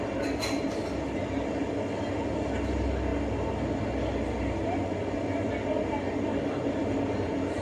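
Steady rumble of an idling heavy vehicle engine, unchanging throughout, as picked up by a vehicle's dashcam.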